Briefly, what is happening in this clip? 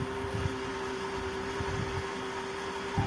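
Electric countertop blender running steadily with a constant hum, puréeing banana with the other ingredients until the banana is fully dissolved.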